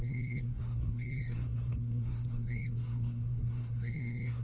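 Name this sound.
bird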